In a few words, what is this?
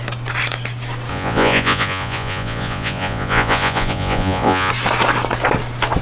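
book pages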